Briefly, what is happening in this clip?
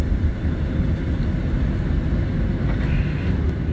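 Airliner cabin noise heard from a window seat in flight.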